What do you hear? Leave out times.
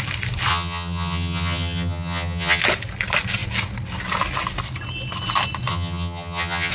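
Plastic bubble wrap crinkling and rustling as it is handled and pulled off a ceramic mug, with many small crackles.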